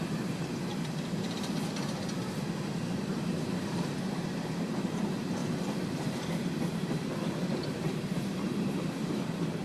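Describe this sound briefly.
Empty coal cars of a BNSF freight train rolling past: a steady rumble of steel wheels on rail.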